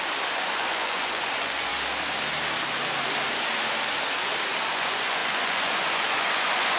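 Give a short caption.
Steady rain falling, a continuous even hiss.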